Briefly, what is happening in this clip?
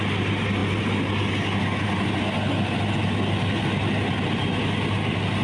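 Harvesting machine's engine running steadily and loudly, with a constant low hum.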